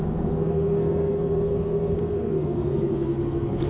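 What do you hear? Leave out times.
Cab drone of a Ram diesel pickup cruising while towing a fifth-wheel camper: a steady engine hum over tyre and road noise.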